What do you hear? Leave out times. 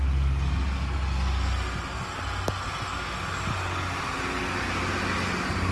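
Motor vehicles on a snow-covered city street.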